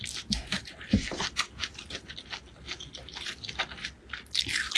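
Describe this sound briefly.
Close-miked eating sounds: a steady patter of wet, sticky clicks as fingers squish and gather curry-soaked rice, mixed with chewing and mouth sounds.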